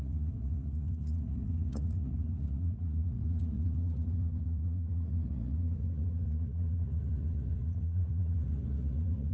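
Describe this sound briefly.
Nissan S15 Silvia under way, heard from inside the cabin: a loud, steady low rumble of engine and road noise.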